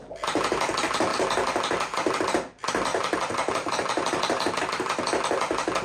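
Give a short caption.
Toy gel blaster built into a Captain America shield firing on automatic.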